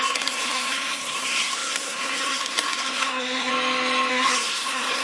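Cast-iron jointer running steadily, its cutterhead planing a rough old pine board, with a constant whine over the noise of the cut.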